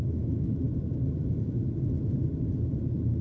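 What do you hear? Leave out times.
Steady low cabin rumble of a Boeing 737-900 in its climb after takeoff, from its CFM56-7B engines and the air rushing past the airframe, heard from inside the cabin.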